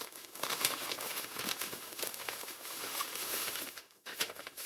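Crinkling and rustling of crafting materials or packaging being handled, a dense crackle of small ticks with a brief lull about four seconds in.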